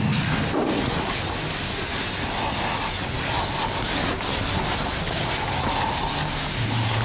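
Whiteboard eraser rubbing across a whiteboard in repeated wiping strokes, clearing marker writing. A light knock about half a second in.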